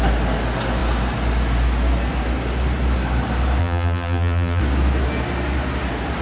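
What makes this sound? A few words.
jet airliner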